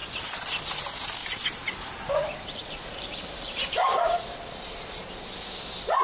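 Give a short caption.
Water running or being poured in spells.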